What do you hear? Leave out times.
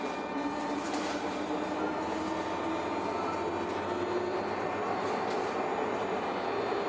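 JR 201 series electric train accelerating, heard from inside the car.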